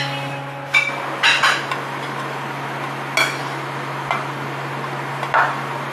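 Light clinks and taps of a food container and utensils being handled, about six sharp strikes with a short ring, over a steady low hum.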